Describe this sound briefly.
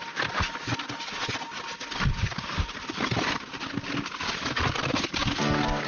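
Irregular clicks and knocks of plastic dashboard parts in a VW Golf Mk2 being handled and worked loose, with a few louder knocks among softer rattling.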